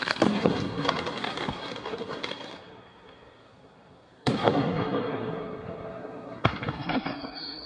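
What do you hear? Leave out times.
Fireworks going off.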